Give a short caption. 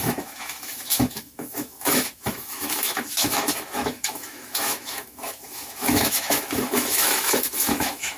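Shipping envelope being slit open with a knife and its contents pulled out: irregular scraping, tearing and crinkling of paper and plastic, with sharp knocks on the toolbox top.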